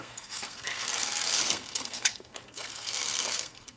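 Curtain being drawn open along its rail, the metal runners sliding and clinking in two long sweeps.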